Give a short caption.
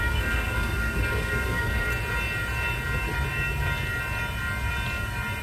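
Grade-crossing warning bells ringing steadily, over a low rumble from a Coaster commuter train approaching the station.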